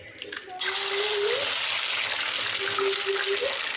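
Egg-soaked bread sizzling and crackling on the hot nonstick plate of an electric sandwich maker. The sizzle starts suddenly about a second in, as the slice is laid down, and keeps going.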